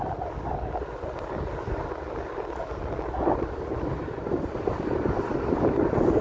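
Wind buffeting a phone's microphone while cycling, a rushing noise that swells and fades unevenly and drops out briefly near the end.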